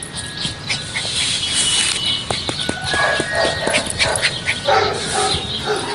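Small dog running and playing on artificial turf: a scatter of light taps and clicks from its paws and movement, with dog sounds mixed in.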